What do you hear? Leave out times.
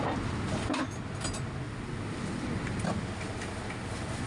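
A few sharp metallic clicks and knocks from hand work on a ceiling fan motor's shaft and housing.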